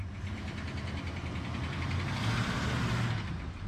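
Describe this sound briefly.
A Studebaker's V8 engine running, with its pitch rising and falling a few times as it is revved.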